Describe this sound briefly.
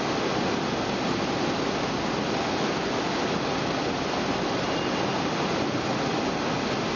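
A no-twist welding-wire coiler running steadily, laying wire down into a packing carton: a loud, even machine noise with two faint ticks late on.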